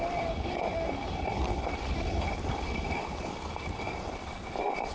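Hand-turned stone quern grinding: the upper millstone is rolled round on the lower one by its wooden handle, making a steady low rumble.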